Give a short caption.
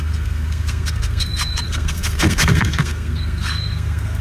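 A raccoon handling and nosing the camcorder up close.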